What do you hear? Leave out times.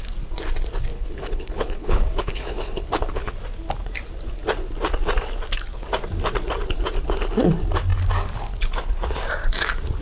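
A person biting and chewing roast chicken and raw vegetables, with many small crisp crunches.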